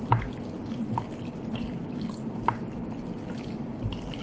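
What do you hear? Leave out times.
Hands mixing meat pieces in a wet marinade in a metal tray: a run of short, irregular wet squelches and smacks, over a steady low hum.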